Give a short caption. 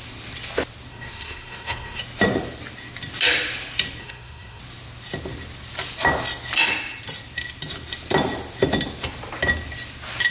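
Metal engine parts and hand tools clinking and knocking irregularly while the cylinder is fitted onto the top end of a 2005 Polaris Sportsman 500 engine, over a faint steady low hum.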